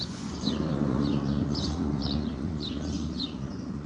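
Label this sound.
bird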